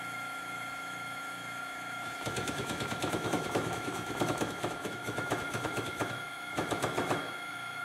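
Fists knocking rapidly on a vacuum investing table, a quick series of knocks starting about two seconds in and stopping about a second before the end, with a short break near the end, over the steady hum of the running vacuum pump. The knocking vibrates the table so that air bubbles rise out of the plaster investment under vacuum.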